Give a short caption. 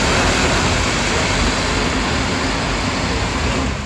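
Buses passing on a rain-soaked road: a steady hiss of rain and tyres on wet tarmac over a low engine rumble.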